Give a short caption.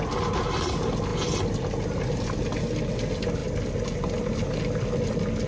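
Soup being tasted from a metal spoon: small mouth and spoon clicks over a quiet kitchen with a steady low hum.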